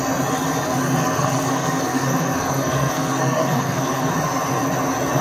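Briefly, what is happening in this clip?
Metal lathe running at reduced spindle speed while a boring-bar tool cuts an internal Acme thread in a nut: a steady drone of motor and gearing with a thin high whine. The speed was turned down to stop the tool bar deflecting, and the cut is going well.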